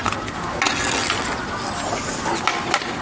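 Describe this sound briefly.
Hockey stick blade knocking a tennis ball on asphalt during stickhandling: two sharp knocks early on.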